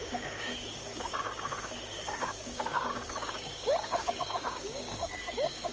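Cat chewing a piece of turkey, a quick irregular run of wet smacking and clicking mouth sounds that gets louder in the second half.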